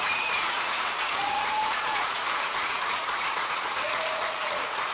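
Ballpark crowd applauding, a dense steady clapping, with a few long drawn-out cheers carrying over it.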